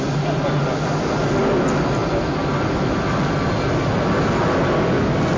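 Jet airliner's engines giving a steady loud rumble as it climbs out after takeoff.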